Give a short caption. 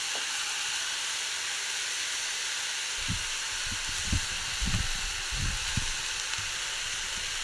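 Chopped onion sizzling steadily in hot oil in a saucepan over high heat, as the onion's moisture cooks out as steam.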